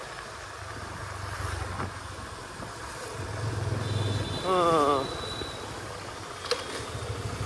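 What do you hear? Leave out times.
Motorcycle engine running while being ridden through traffic, its pitch and level rising and easing with the throttle, with road and wind noise.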